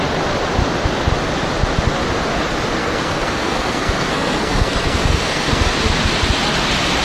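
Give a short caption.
Rushing water of a rocky river's rapids: a loud, steady rush, with irregular low buffeting from wind on the microphone.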